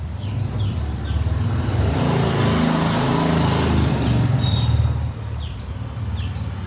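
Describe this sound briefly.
A vehicle passing by.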